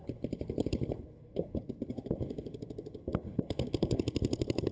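Paintball markers firing rapid strings of shots, about a dozen a second. The strings come and go, with a few louder single cracks in between, and the firing runs on without a break from near the end.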